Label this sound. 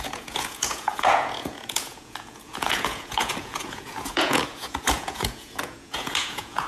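blister packaging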